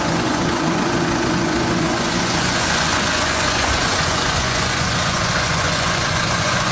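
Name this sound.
diesel engine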